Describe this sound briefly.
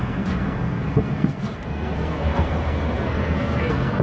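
Street traffic: a motor vehicle engine running steadily on the road.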